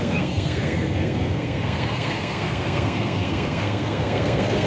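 Ocean surf washing on the shore, a steady rushing noise, with wind on the microphone.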